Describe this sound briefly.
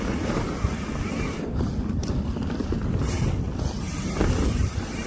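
Mountain bike riding along a dirt trail: a steady rumble of tyres over dirt and roots with wind on the microphone, and a couple of sharp knocks as the bike hits bumps.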